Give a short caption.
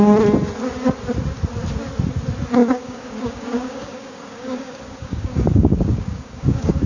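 Honey bee swarm buzzing steadily.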